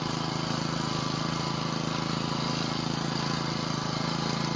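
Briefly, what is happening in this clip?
Engine of a Vari two-wheel walking tractor running steadily under load as it pulls a tine cultivator through the soil.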